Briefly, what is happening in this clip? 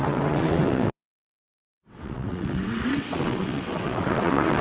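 Ram 1500 RHO pickup's 3.0-litre twin-turbo Hurricane straight-six accelerating over dirt, its pitch rising and dropping with gear changes, over tyre and gravel noise.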